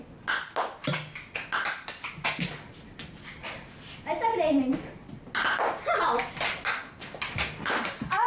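Boys shouting and yelping without words amid a rapid run of sharp clicks and smacks from a spring airsoft pistol fight, with quick steps on a concrete floor; the loudest shout comes near the end.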